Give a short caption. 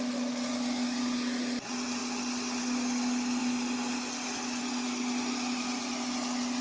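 Electric lawn mower motor running at a steady speed.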